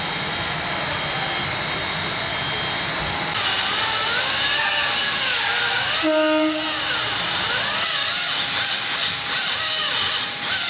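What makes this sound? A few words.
angle grinder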